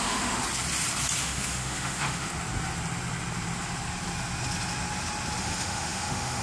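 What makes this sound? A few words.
concrete mixer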